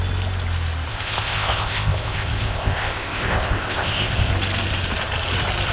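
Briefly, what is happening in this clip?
Land Rover Freelander 2 driving along a muddy dirt track, heard from a camera mounted low beside the front wheel. Uneven wind buffeting on the microphone rumbles over a steady rush of tyre and driving noise.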